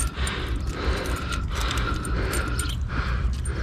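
Scattered small metallic clicks and rattles from a hook-removal tool working a hook lodged deep in a wels catfish's throat, over a low steady rumble.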